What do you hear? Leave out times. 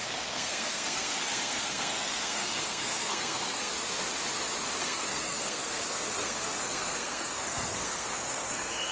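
Waterfall pouring: a steady, loud rush of falling water with a strong hiss.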